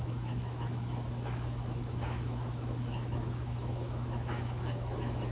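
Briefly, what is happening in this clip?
A cricket chirping faintly.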